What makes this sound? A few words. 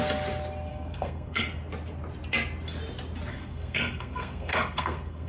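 doorbell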